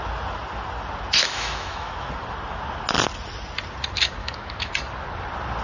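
PCP air rifle firing two shots at a block of ice, each a sharp crack, about a second and three-quarters apart; the second has a quick double smack. A few light clicks follow.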